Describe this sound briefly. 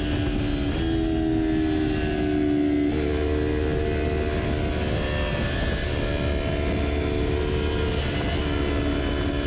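2020 Kawasaki Ninja 400's parallel-twin engine running at highway speed, its pitch shifting up and down a few times with the throttle, under heavy wind rush on the microphone.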